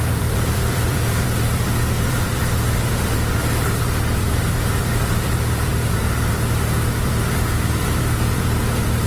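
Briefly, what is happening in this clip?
Cessna 172's piston engine and propeller running steadily in flight, heard inside the cabin as an even, unchanging drone with a strong low hum.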